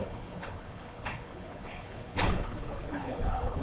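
A single sharp, loud bang about two and a half seconds in, preceded by a few faint clicks, over a low murmur of voices in the room.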